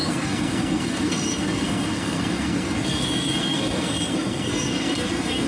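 Steady low roar of an LPG burner flame under a kadhai of hot frying oil, running evenly while a bhatura fries.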